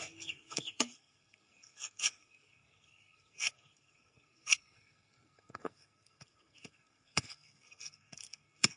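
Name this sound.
machete chopping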